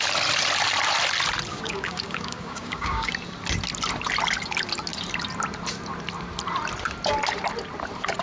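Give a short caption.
Water sloshing and splashing in a metal bowl as hands wash a raw beef heart and chunks of beef, with small wet clicks throughout and four louder splashes spread through the stretch.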